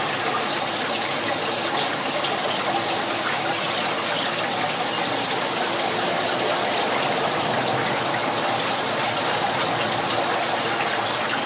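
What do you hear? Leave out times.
Water from the pond's filter outlet pouring in several streams into the surface of a goldfish pond, a steady splashing trickle.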